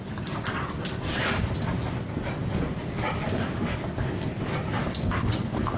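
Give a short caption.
Two dogs play-wrestling on a fabric-covered couch: panting and scuffling, with scattered sharp clicks.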